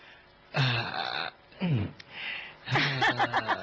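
A man's low, wordless vocal sounds and laughter, in a few short spells with pauses between them.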